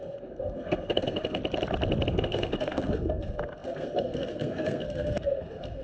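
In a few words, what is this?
airsoft gun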